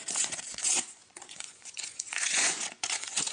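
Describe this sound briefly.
Paper Panini sticker packet being torn open and crinkled by hand, in uneven bursts of crackly rustling.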